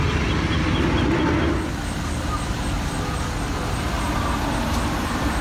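Steady outdoor background rumble, like distant road traffic, with no distinct events. It eases slightly about one and a half seconds in, where a faint high-pitched whine comes in.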